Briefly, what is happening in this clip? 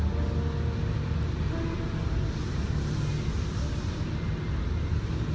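Spray booth machinery running with a steady low drone that holds at an even level throughout.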